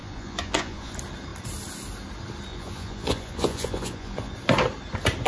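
Sheets of printed paper handled and turned over on a desk: a couple of light clicks about half a second in, then a cluster of crisp paper rustles in the second half, over a faint steady background hiss.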